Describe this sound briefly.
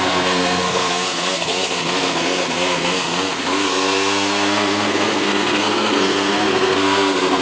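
Formula Student race car's engine revving up and down as the car is driven, its pitch climbing and falling again and again with the throttle.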